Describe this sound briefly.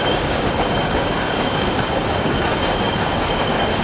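Steady rush of shallow, fast-flowing stream water over rocks, with a jet of water pouring from a pipe and splashing into the channel.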